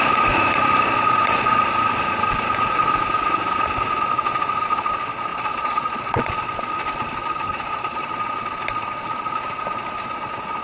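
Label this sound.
motorcycle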